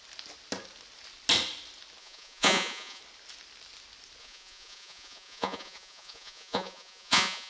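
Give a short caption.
Hardened-steel hammer striking a nail into a wooden board.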